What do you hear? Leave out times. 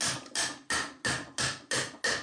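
Orange soft-faced mallet tapping a ball bearing into the bore of a cast-iron transmission housing: a few scattered knocks.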